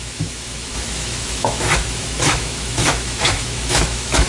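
Chef's knife dicing a tomato on a plastic cutting board: after a quieter first second and a half, sharp knife taps on the board come about three a second. Under it runs a steady sizzle of corn browning in a pan.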